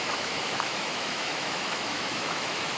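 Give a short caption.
Steady rushing of the Radovna river's fast water through the gorge, an even, unbroken roar.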